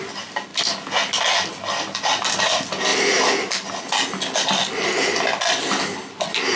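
Metal microscope-stand pillar being spun by hand and screwed into its aluminium base: irregular light metallic clinks, rattles and thread scraping.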